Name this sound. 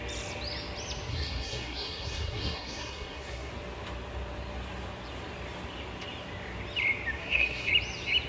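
bird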